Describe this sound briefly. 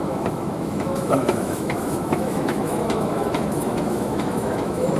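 Escalator running: a steady mechanical rumble with scattered light clicks and knocks from the moving steps.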